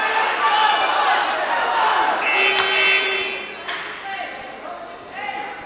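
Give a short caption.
Overlapping voices of people talking in a large hall.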